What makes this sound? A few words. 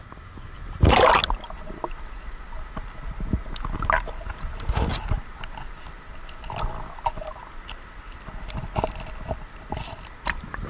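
water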